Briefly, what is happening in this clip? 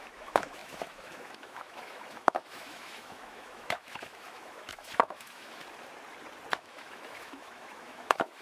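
Shallow stream water running over stones, with frequent sharp clacks of rocks knocking against each other and splashes as stones are lifted and moved by hand in the streambed.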